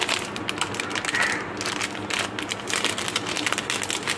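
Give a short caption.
Plastic candy wrappers crinkling and crackling as they are twisted and pulled open by hand, in many small irregular crackles.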